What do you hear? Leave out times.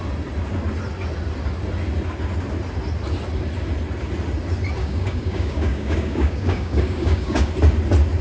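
Covered hopper cars of a freight train rolling over a steel girder railway bridge.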